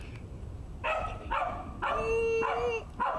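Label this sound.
dog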